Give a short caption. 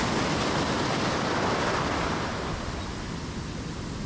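Ocean surf washing up the beach.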